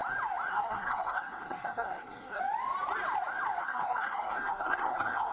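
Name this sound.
siren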